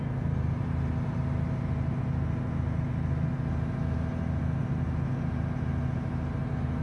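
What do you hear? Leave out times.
Inboard engine of a small wooden fishing boat running steadily under way, a low, even drone.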